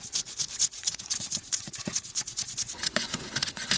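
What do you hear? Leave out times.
Knife scraping scales off a coarse-salted pike on a wooden cutting board.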